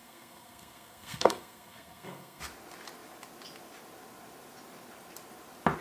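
A knife slicing a block of cheese and knocking on a cutting board: a few short knocks, the loudest about a second in and another near the end, over a faint room background.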